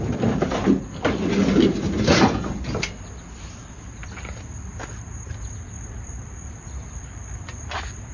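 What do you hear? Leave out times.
Crickets chirring steadily throughout.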